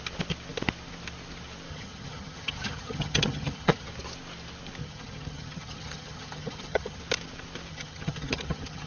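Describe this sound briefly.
Cloth rag rubbing and scattered small irregular clicks and taps as the ratchet pawl and drive shaft of an ebike mid-drive motor are wiped clean of old grease that has gone sticky.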